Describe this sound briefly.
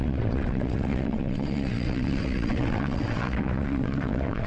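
Wind buffeting the microphone of a handlebar-mounted action camera, with the rumble of a knobby fat tyre rolling over a dirt and gravel trail; a loud, steady noise with a deep rumble throughout.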